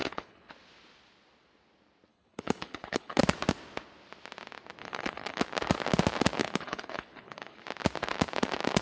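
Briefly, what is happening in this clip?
Aerial firework shells bursting.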